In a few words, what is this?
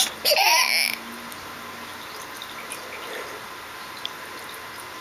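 baby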